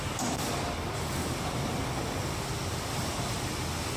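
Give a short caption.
Automated bus wash running: a steady rush of water spray and machinery with the bus's engine rumbling low as it creeps through.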